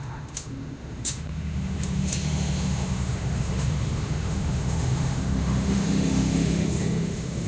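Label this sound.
engine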